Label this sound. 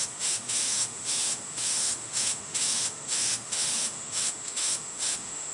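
insects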